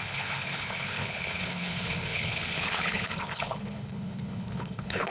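Water poured from a tumbler into a clay pot of fried chickpea masala, a steady pour for about the first three seconds, then a spatula stirring and scraping in the pot as the water is mixed in.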